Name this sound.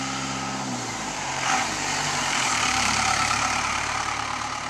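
diesel truck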